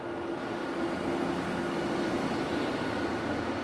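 Loud mechanical motor noise, a steady rushing sound with a low hum through it, swelling in the first second and then holding.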